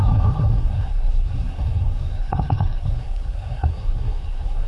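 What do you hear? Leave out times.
Steady low rumble of wind and water rushing past a sailing yacht under way, with a few scattered sharp knocks and clicks from the deck.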